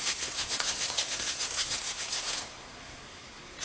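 Rapid back-and-forth strokes of sandpaper rubbed by hand on the steel cocking lever of an HW 77/97 air rifle, smoothing the filed spots. The strokes stop about two and a half seconds in, and a short scrape follows near the end.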